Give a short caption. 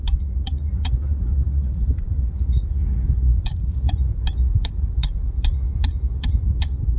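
Small pick hammer tapping on oyster shells and rock to chip wild oysters loose.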